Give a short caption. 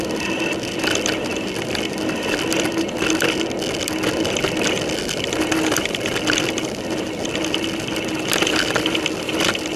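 Mountain bike rolling over a rough dirt forest trail, picked up by a camera mounted on its handlebar: a steady rumble of tyres and drivetrain with sharp knocks and rattles now and then as the bike jolts.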